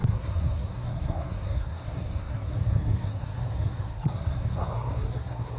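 A ball kicked twice: a sharp thump just after the start and a louder one about four seconds later, each the strike of a kicker's foot on the ball.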